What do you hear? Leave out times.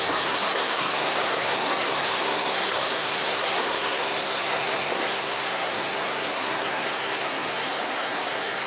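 Shallow stream water rushing and splashing over a low line of stacked stones, a steady, even rush.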